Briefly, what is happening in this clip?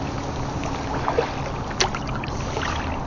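Water lapping and sloshing against a kayak hull as a hooked musky tows the kayak along, over a steady low rumble.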